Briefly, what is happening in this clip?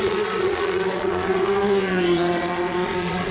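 Several superbike racing motorcycles at high revs coming down the straight, their engine notes overlapping, rising and falling in pitch as they accelerate, shift and pass.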